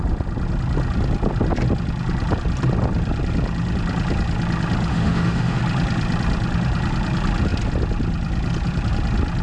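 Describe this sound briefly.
Mercury Optimax 200 HP two-stroke outboard running steadily: a loud, even engine drone with no change in pitch.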